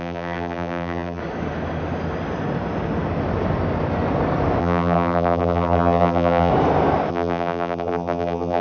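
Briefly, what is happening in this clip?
Freight train's boxcars rolling slowly on the rails with a steady wheel rumble.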